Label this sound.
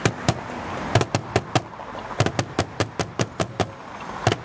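drum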